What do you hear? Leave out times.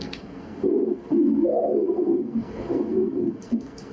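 Spectral Doppler audio from an ultrasound machine sampling a kidney's interlobar artery: a soft steady hiss.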